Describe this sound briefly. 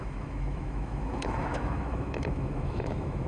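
Car running and pulling away from a stop, heard from inside the cabin, with the engine and road noise slowly getting louder as it picks up speed. A few scattered light clicks sound over it.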